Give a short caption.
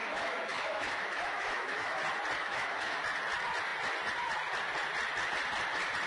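Crowd of spectators clapping steadily, a dense patter of many hands, with a few voices calling out faintly over it.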